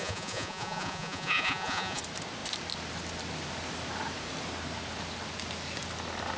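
One short bird call about a second in, over scattered light clicks and taps of a macaw's beak at a plastic seed feeder.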